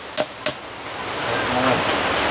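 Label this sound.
hammer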